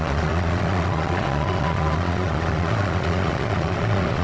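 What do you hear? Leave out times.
Car engine running at low speed, a steady low rumble, with voices faintly in the background.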